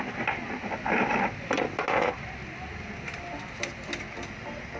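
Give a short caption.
Irregular clicks and light knocks of handling a disassembled hot air gun: its plastic housing, switch and heating-element wiring being moved and fitted by hand.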